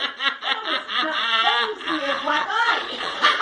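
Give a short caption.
People laughing hard, several voices overlapping.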